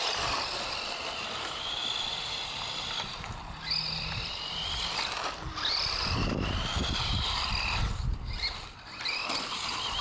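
Electric motor of a DEERC 9310 1/18-scale RC truck whining, its pitch rising and falling repeatedly with the throttle. Low bumps and rumble come in about two-thirds of the way through.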